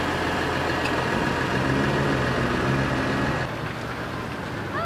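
Massey Ferguson 6480 tractor's diesel engine running steadily. About three and a half seconds in the sound cuts to a quieter engine. Near the end there is a short call that rises and falls in pitch.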